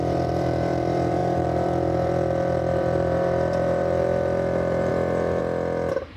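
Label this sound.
electric motor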